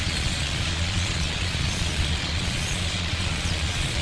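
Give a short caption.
Steady low rumble of a vehicle.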